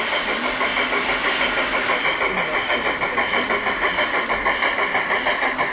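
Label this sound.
model locomotive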